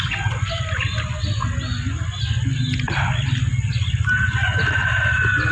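Birds chirping and calling, with one long, steady call starting about four seconds in, over a low steady hum. A few sharp clicks come from someone biting and chewing Java plums (duhat).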